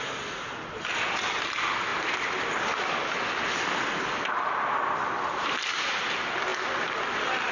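Ice hockey play: skate blades scraping and hissing on the ice, with scattered sharp clacks of sticks striking the puck and each other.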